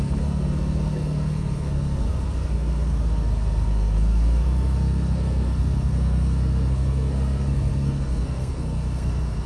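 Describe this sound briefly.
Jeep Wrangler's engine and redone exhaust running while driving, the engine pitch rising and falling with the throttle over a steady low rumble.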